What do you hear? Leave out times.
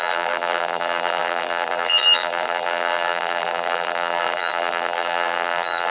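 Hobby battery charger beeping as it starts a LiFe charge and runs its battery check.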